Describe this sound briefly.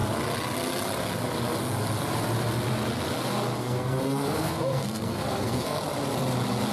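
Several compact pickup truck engines running and revving together in a demolition derby, their pitch rising and falling as they throttle up and back off.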